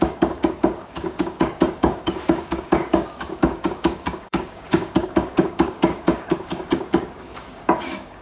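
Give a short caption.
Kitchen knife chopping fresh parsley on a wooden chopping board.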